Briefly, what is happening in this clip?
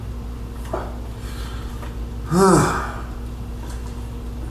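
A man burping and blowing out hard breaths, in a few separate bouts.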